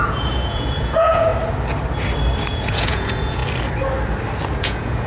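A dog barking in short high yips: one at the start and a louder one about a second in. Faint rustling of cloth being handled lies under it.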